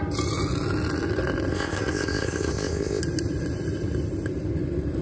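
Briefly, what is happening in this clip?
Gas-fired furnace burner running.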